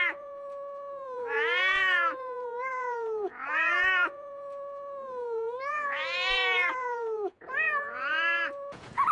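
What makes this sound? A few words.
cat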